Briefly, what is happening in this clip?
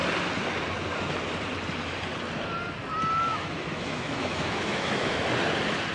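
Sea waves breaking and washing up a sandy beach, a steady hiss that swells and ebbs with each wave.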